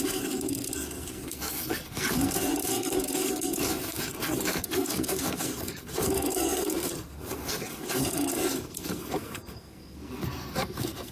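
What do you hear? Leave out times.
Renault Kangoo 1.5 dCi alternator pulley spun by hand several times with the belt off, each spin crackling and grating as it coasts down. This is the sign of a broken alternator bearing.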